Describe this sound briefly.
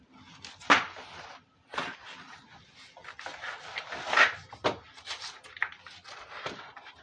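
Kitchen knife scraping and cutting dirt and roots off a banana corm, a run of irregular short scrapes with a few sharp clicks of the blade.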